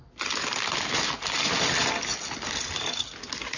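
A plastic bag of Lego pieces crinkling as it is opened, and small plastic bricks and tyres clattering and clinking as they are tipped out onto a table. It starts about half a second in and is loudest early on.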